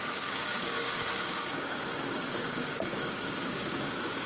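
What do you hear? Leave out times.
Hot oil sizzling and crackling as a large khuushuur pastry deep-fries.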